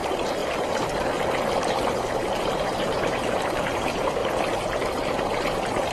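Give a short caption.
Bath water trickling steadily, a soft even wash of water with a few faint splashes.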